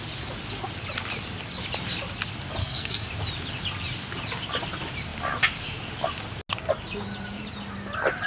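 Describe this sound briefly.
Chickens clucking.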